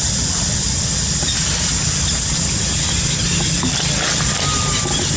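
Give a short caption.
Steady outdoor background hiss.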